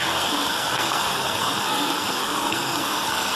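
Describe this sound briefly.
Masala-coated groundnuts deep-frying in hot oil: a steady sizzle with a few short, sharp crackles scattered through.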